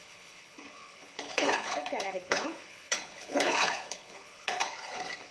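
Metal spatula stirring and scraping vegetables and soya chunks around an aluminium pressure cooker pan, in three long strokes starting about one and a half seconds in, with a light sizzle from the frying mix.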